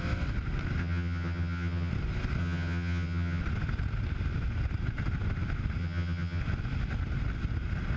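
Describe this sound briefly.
Wind rushing over the microphone with a KTM adventure motorcycle's V-twin engine running underneath.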